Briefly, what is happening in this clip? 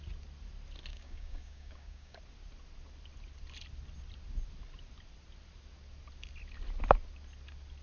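Scattered knocks and taps of gear handled on a plastic kayak, over a steady low hum.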